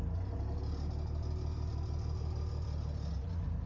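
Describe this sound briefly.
An engine running steadily at an even speed.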